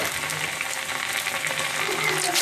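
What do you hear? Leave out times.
Pakora batter deep-frying in hot oil in an iron kadhai: a steady sizzle with many fine crackles.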